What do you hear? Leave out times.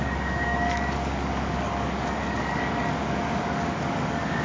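Steady low rumble of the Issaquah-class car ferry M/V Sealth's engines and churning propeller wash as it comes in to dock.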